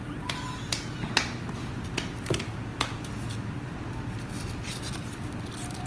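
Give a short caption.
One-month-old kittens mewing faintly now and then.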